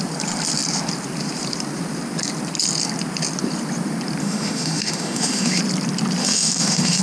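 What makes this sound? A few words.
water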